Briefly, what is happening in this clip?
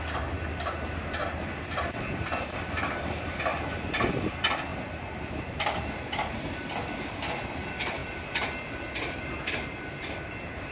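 Union Pacific manifest freight cars rolling past close by: a steady rumble of steel wheels on rail with a run of sharp clicks as the wheels cross rail joints.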